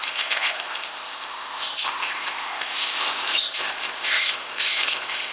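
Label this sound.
cordless drill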